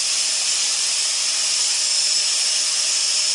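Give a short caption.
Angle grinder running steadily, grinding a small metal part held against the disc: a continuous high-pitched hiss over a faint motor whine.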